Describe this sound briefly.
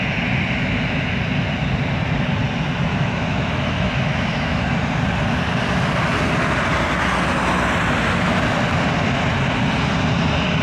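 Airbus A320 jet engines at taxi power, a steady rumble with a hissing whine as the airliner rolls past.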